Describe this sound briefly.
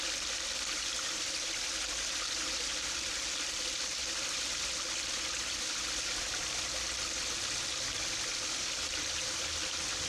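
Small stream of water spilling over a low stone step into a pool: a steady splashing trickle.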